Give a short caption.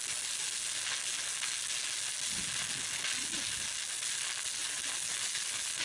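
Stick-welding arc from a 3/32-inch 7018 rod on quarter-inch steel.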